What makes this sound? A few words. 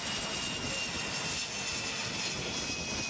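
jet engine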